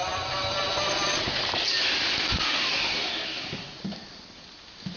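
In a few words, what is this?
electric scooter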